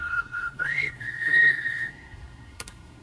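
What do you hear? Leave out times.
Volleyballs being hit and bouncing on a gym's wooden floor, heard as a string of sharp smacks and thuds, with a few longer rumbling knocks.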